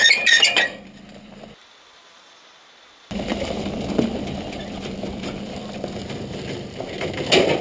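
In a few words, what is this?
gate latch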